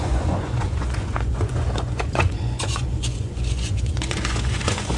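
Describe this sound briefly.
Reformed gym chalk, home-made from gym chalk and cornstarch, being squeezed and crushed by hand into loose powder: a continuous fine crunching and crumbling.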